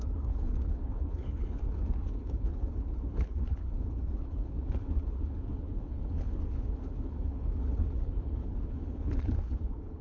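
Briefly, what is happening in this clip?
Inside a van's cabin while driving: a steady low rumble of engine and road, with scattered light clicks and rattles.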